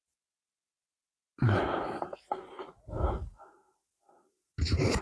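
A man sighing and breathing out heavily close to the microphone, several breaths in a row starting under two seconds in, with a louder one near the end.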